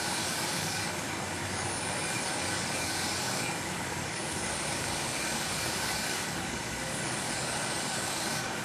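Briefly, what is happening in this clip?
Metal lathe running and turning a screw conveyor shaft, the cutting tool taking a cut in the spinning metal: a steady machine whir and cutting hiss.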